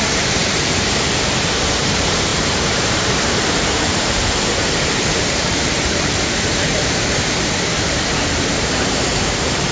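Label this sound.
waterfall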